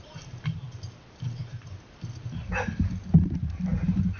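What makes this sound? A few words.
dog footsteps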